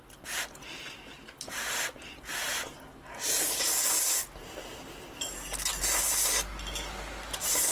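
A person slurping thick instant ramen noodles in a run of noisy slurps. A few short ones come first, then three long, loud ones about three, six and seven and a half seconds in.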